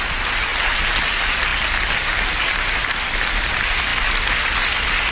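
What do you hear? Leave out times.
Large theatre audience applauding: steady, dense clapping from many hands.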